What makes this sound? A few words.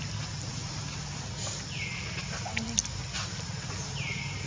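bird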